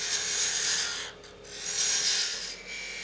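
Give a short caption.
Hand turning tool cutting a spinning cocobolo stopper on a wood lathe.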